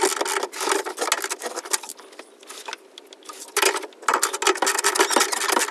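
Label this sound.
hand tools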